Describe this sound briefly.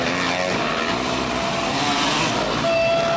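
Several motocross bikes racing around the track, their engines revving up and down together.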